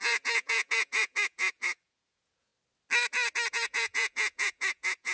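Duck call blown in the comeback call: two runs of about ten fast, loud quacks each, about a second apart. It is the louder, more aggressive call given when a duck has ignored the greeting and keeps flying on.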